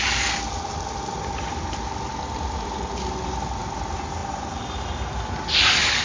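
Single-disc rotary floor scrubber running over wet tiles: a steady motor hum with a high whine over it. Two short bursts of hiss, one right at the start and one near the end, are the loudest sounds.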